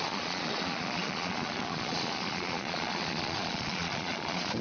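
Small waves lapping and breaking on a sandy shoreline, with wind on the microphone and a few louder gusts near the end.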